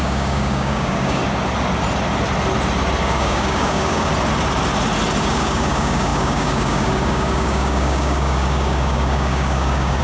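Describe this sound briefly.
LNER High Speed Train moving along the platform: a steady rolling rumble of the coaches with the low hum of a Class 43 power car's diesel engine underneath.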